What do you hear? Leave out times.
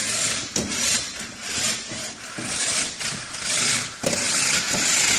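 A toy remote-control car's small electric motor and plastic gears whirring and buzzing, stopping and starting several times, with clicks and clatter on a hardwood floor.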